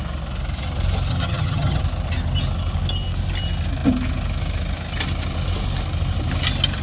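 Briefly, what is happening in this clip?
Sonalika tractor's diesel engine running steadily with a low, pulsing throb as it pulls a trolley loaded with soil, with a few sharp clicks and rattles.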